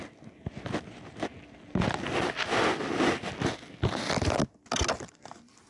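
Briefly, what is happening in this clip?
Handling noise of plush toys being moved across a carpet by hand: irregular rustling and brushing with light knocks, in bursts.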